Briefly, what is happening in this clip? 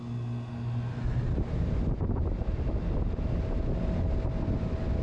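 Comfort-Aire and Goodman central air conditioner condensing units starting up together: a couple of faint clicks.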